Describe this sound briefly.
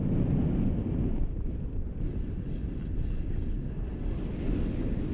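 Wind rushing over an action camera's microphone in flight under a tandem paraglider.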